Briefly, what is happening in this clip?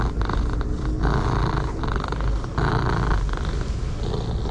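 Pale ginger tabby cat purring loudly and contentedly while having its chin scratched.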